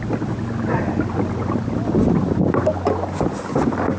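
Small waves lapping and slapping against a plastic Hobie kayak hull, with a handful of irregular sharp knocks from about two seconds in; the two loudest come about halfway through and near the end.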